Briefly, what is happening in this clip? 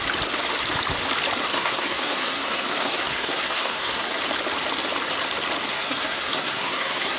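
Small woodland stream trickling steadily over rocks in a low waterfall, heard faintly as an even rush of water.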